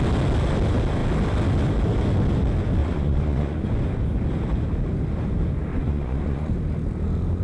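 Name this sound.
vehicle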